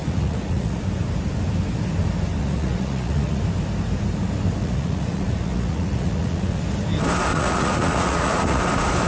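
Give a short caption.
A steady low rumble.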